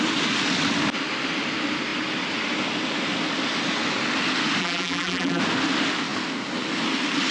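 Ocean surf washing through shallow water: a steady rushing noise that swells a few times as waves break and wash in.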